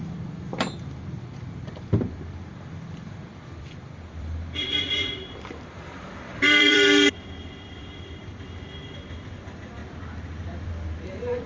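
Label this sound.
vehicle horn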